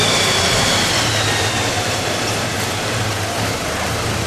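A vehicle engine running steadily, a low hum under a wash of noise, with a faint high whine that fades out in the first couple of seconds.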